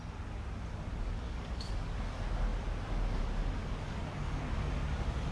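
Road traffic going by: a steady rumble and hiss that swells about a second in and eases off near the end, like a vehicle passing.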